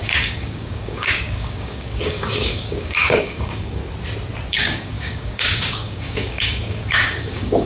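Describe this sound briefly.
Close-miked chewing of a crisp Pizza Hut Melts.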